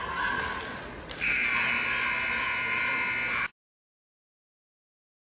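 Gym scoreboard horn sounding one loud, steady blare, the signal that ends a timeout. It starts suddenly about one and a half seconds in, over hall chatter, holds for about two seconds and cuts off abruptly.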